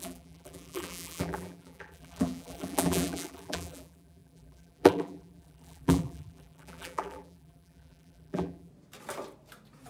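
Cardboard box flaps and packing rustling while an aluminum vacuum chamber pot is lifted out and set on a table, with scattered knocks and two sharp knocks about four and a half and five and a half seconds in.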